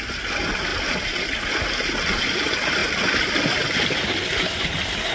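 Steady rushing splash of water from a pond geyser jet, cutting off suddenly near the end.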